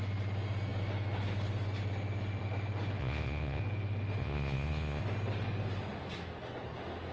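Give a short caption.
Diesel engine of a KiHa 11 series railcar heard from inside the carriage.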